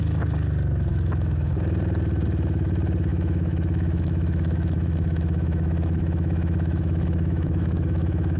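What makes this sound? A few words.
ATV engine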